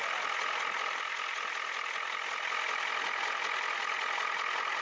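Ford 7.3 IDI V8 diesel engine idling steadily, heard up close in the engine bay beside its spinning belt-driven cooling fan and alternator.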